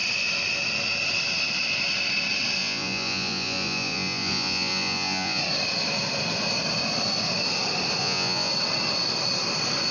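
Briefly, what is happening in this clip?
Rockwell B-1B Lancer's four General Electric F101 turbofan jet engines running at taxi power: a steady high turbine whine over jet rumble.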